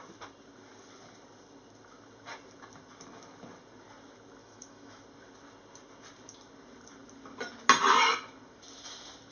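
Hands scooping and brushing chopped sauerkraut off a wooden chopping board into a glass bowl: faint soft handling noise with a few light taps, then a brief, louder scrape about seven and a half seconds in.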